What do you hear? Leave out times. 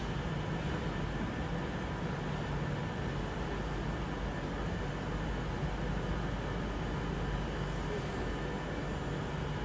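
Avanti West Coast Class 390 Pendolino electric train running slowly over the station pointwork. Its noise is a steady low rumble with a faint steady hum.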